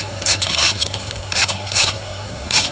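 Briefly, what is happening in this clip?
A carbon-steel knife spine scraped down a ferro rod over tinder.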